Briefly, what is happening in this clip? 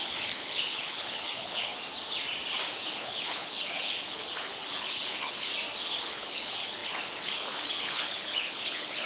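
Outdoor background of many small birds chirping continuously, a dense high twittering with no single call standing out.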